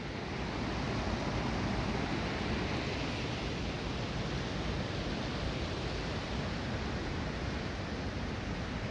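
Steady rushing of water spilling over a small cascade into a pool, growing a little louder about half a second in.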